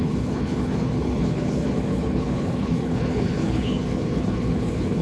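SGP Type U11 subway train heard from inside the car: a steady low rumble of wheels and running gear with a constant hum as it pulls into a station.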